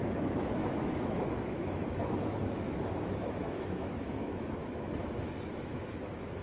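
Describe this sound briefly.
Steady ride noise inside a carriage of an ED2T electric commuter train under way: the rumble and rattle of wheels on the rails.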